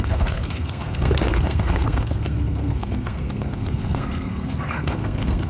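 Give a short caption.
Domestic pigeons cooing, with a held pigeon flapping its wings in short flurries.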